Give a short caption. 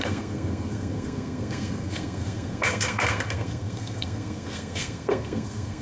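Thick cream-and-yogurt curry gravy simmering in a nonstick pan: a soft, steady bubbling with a few light clicks.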